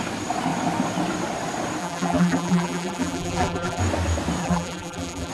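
High school marching band practising, heard as a run of short, evenly spaced low notes, over a steady high insect trill.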